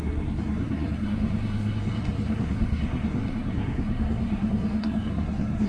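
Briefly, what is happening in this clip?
2001 Ford Mustang GT's 4.6-litre V8 idling steadily just after a cold start, heard from inside the cabin. The idle eases slightly in level over time.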